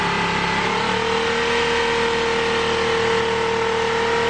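Passenger ferry's engine running steadily, heard inside the cabin; about a second in its pitch steps up a notch and holds there.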